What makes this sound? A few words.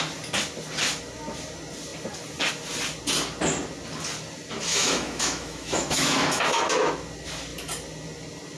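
water tap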